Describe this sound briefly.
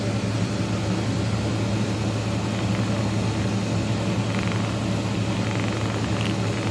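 Handheld massage gun running steadily against a dog's furry back: an even low electric buzz with a few overtones that holds one speed throughout.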